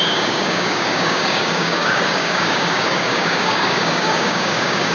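FlowRider wave machine's pumped sheet of water rushing steadily up the padded slope: a continuous, even wash of water noise.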